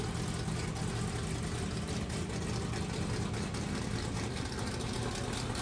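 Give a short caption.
Supercharged engine of a 1963 Ford Galaxie, its blower sticking up through the hood, running loudly at idle.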